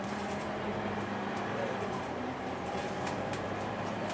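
Inside a moving single-deck city bus: steady engine and drivetrain hum with road noise, a low steady drone underneath. A few short light rattles from the cabin fittings come through, about a second in and twice near three and a half seconds.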